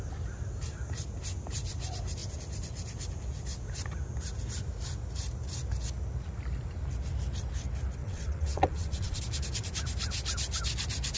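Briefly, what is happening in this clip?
Brush scrubbing a small headstone: quick back-and-forth strokes in runs, with short pauses between them.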